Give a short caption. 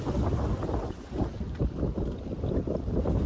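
Gusty wind rumbling on the microphone, with uneven splashing as a person wades in waist-deep river water.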